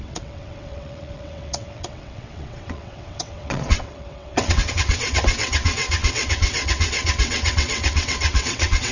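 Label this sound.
ATV engine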